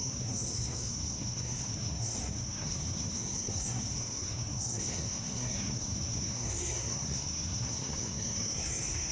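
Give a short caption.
Insects calling in the garden: a steady high trill throughout.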